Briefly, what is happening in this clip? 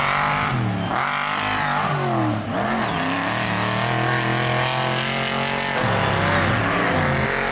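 Mega mud truck engine revving hard, its pitch climbing and dropping again and again as the truck drives with its tires spinning and roosting dirt.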